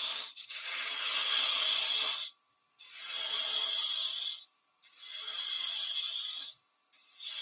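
Thin parting tool cutting a small piece of wood spinning on a lathe, in about four strokes of one and a half to two seconds each, with short silent breaks between them.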